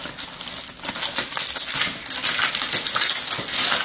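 Clear plastic packaging crinkling and crackling as hands pull at it and open it, a quick run of irregular crackles that gets louder from about one and a half seconds in.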